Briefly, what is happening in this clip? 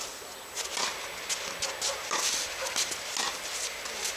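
Tennis ball being struck and bouncing on court, sharp knocks at irregular intervals, with lighter clicks in between.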